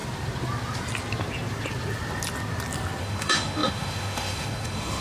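Close-up mouth sounds of a person eating soft pork ribs and rice by hand: quiet chewing with small wet clicks and smacks, and one louder sharp click about three and a half seconds in.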